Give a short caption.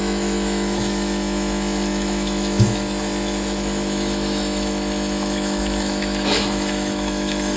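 MiiCoffee Apex espresso machine's pump running with a steady hum as water flows from the brew group into a cup.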